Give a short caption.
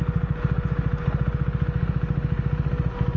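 KTM Duke 390's single-cylinder engine running with a rapid, even beat at low speed.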